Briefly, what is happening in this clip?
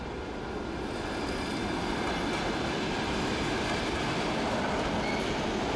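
Electric commuter train running past on the tracks.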